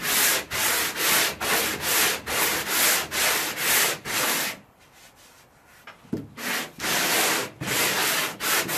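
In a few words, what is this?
sanding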